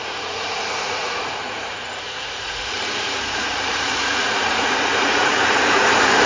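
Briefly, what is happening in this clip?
A car driving past close by.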